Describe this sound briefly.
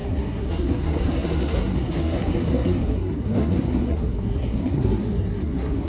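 R142A subway train running, heard from inside the car.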